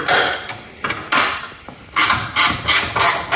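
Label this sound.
ratchet wrench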